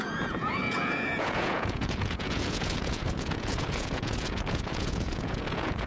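Wind buffeting the microphone of a rider-worn camera as a B&M wing coaster train runs at speed, a loud and steady rush. High, gliding screams from riders are heard for the first second and a half.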